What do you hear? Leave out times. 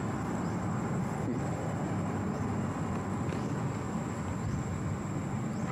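Insects outdoors making a steady, thin, high-pitched drone against a faint background hiss, with a few faint ticks.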